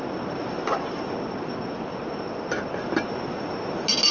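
Metal camping cookware being handled: a few light clinks and knocks on the pot, then a short metallic clatter near the end, over a steady hiss.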